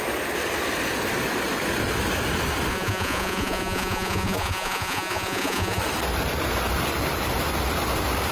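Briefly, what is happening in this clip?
Steady rushing of a stream and small waterfall.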